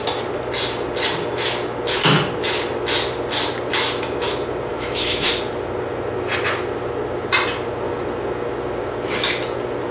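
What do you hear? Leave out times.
Light metallic clicks and clinks of small bolts, chrome breather parts and a screwdriver being handled and set in by hand.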